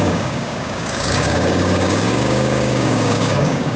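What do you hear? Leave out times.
Lifted mud bog trucks' engines running at high revs as they drive through a deep mud pit. The first truck's revs rise and fall.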